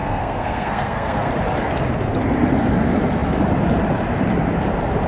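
Steady wind rumbling on the microphone on an open shoreline.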